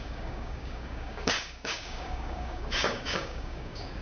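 Short blasts of compressed air from a handheld blow gun, fired into the clutch feed ports of a 62TE compounder assembly during an air check. The blasts come as two quick pairs, the first about one and a half seconds in and the second about three seconds in.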